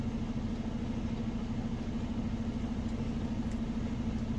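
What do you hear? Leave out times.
Semi-truck diesel engine idling, heard from inside the cab: a steady, even low rumble.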